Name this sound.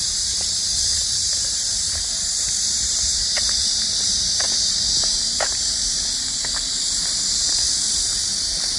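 cicada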